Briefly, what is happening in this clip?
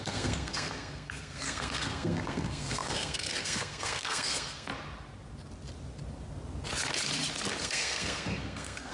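Handling noise of a phone held close to its microphone: irregular thumps, knocks and rubbing as it is picked up and moved.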